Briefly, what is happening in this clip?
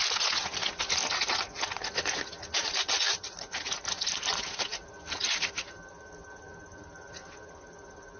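Small plastic packets from a Mini Verse capsule being torn open and crinkled by hand, in two long spells of rustling, with scattered light clicks and taps of the tiny pieces being handled in between.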